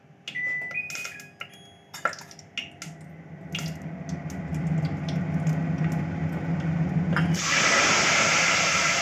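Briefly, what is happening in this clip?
Hot oil in a stainless-steel pot popping and crackling with scattered sharp pops.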